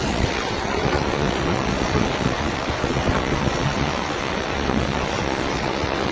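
Fast, flood-swollen mountain stream rushing over rocks, a steady churning water noise, with wind buffeting the microphone.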